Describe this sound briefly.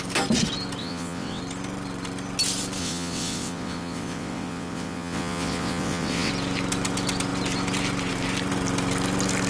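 Small motor inside a toy engine model running steadily, driving a miniature threshing machine through a rubber-band belt.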